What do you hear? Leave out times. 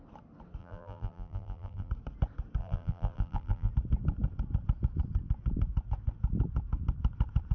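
A green plastic gold pan of water, sand and gravel being shaken hard and fast.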